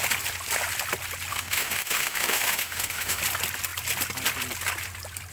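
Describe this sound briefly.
Many fish crowded in shallow water inside a net, thrashing and splashing without a break, with water sloshing and dribbling off hands as fish are grabbed.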